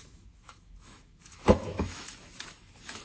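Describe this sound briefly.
Hands unpacking shopping: a bag rustles and things are set down with a few sharp knocks. Later come scattered light clicks and more rustling as sheets of adhesive decor film are handled.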